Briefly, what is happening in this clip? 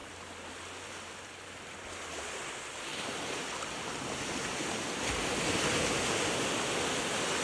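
Small Atlantic Ocean waves breaking and washing in over rocks at the shoreline, the surf swelling and fading as each wave comes in.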